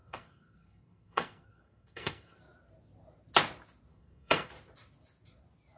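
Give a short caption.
Seven sharp chopping strikes at uneven intervals.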